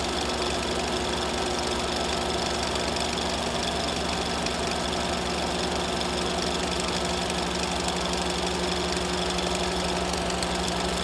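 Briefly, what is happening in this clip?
A small machine running steadily: a constant hum with a fast mechanical rattle, unchanging throughout.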